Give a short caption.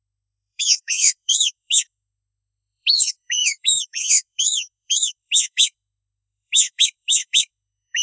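Rodent squeaking: quick runs of short, high, chirp-like squeaks in clusters separated by brief pauses.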